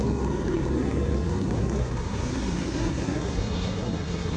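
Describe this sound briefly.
Go-kart engine on track, its pitch rising and falling as the throttle opens and closes through the corners.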